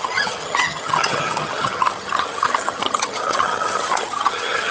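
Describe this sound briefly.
A litter of puppies eating dry kibble from metal bowls: many small crunches and clinks with brief little squeaks and snuffles.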